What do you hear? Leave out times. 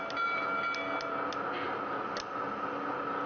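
Lionel S2 electric locomotive model's onboard sound system starting up.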